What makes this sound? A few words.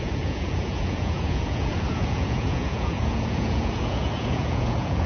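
bird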